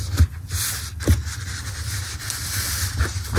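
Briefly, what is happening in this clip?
Soft rustling and scratching of yarn and crocheted fabric being handled as a knot is tied off, with a few light taps, over a low steady hum.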